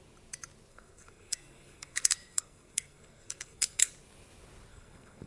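Light metallic clicks and taps of an AK safety lever and trigger being fitted by hand into an aluminium receiver block. The clicks are scattered, with a quick cluster of several a little over one and a half seconds in and two more about three and a half seconds in.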